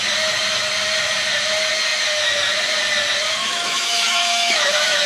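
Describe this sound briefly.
Cordless electric spin scrubber running, its motor spinning a round brush head with a steady whine that wavers slightly in pitch.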